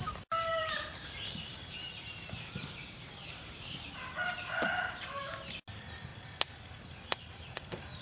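Chickens clucking and calling, with short pitched calls about a second in and again around the middle. Near the end come a few sharp crackles from a wood fire.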